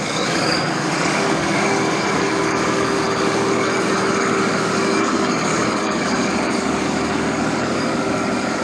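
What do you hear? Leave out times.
Ingersoll-Rand LME500C drill rig with its drifter.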